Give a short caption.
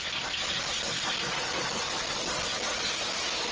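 Compressed-air solvent spray gun hissing steadily as it blasts solvent and air over an alloy wheel and its lug nuts to strip off an oily film.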